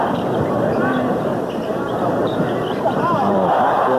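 Arena crowd noise: a steady roar of many voices on muffled old TV broadcast audio, with single shouts rising above it about a second in and again near the end.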